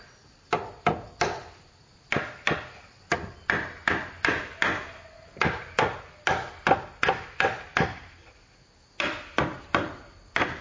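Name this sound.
wood chopping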